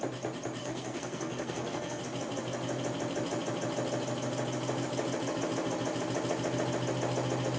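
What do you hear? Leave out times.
A 775 12 V DC motor driving an old Singer sewing machine through its handwheel, motor and mechanism running with a steady hum and fast even rattle.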